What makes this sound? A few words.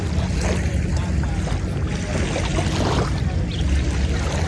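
lake waves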